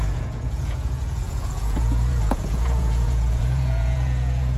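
A vehicle engine running low and steady as it crawls over a rock obstacle, with one sharp click about halfway through.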